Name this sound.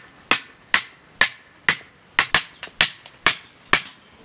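hand tool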